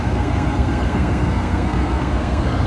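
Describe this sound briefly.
Siemens Charger SC-44 diesel-electric locomotive standing at the platform with its engine running, a steady deep rumble.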